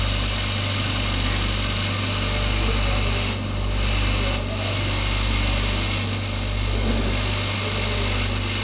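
Electric motor of a stone-grinding wheel running steadily with a low, even hum.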